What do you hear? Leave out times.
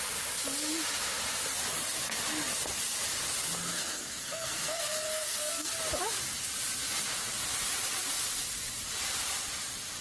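Dry rice straw rustling and crackling as it is gathered by hand onto a heap, with a few sharp snaps.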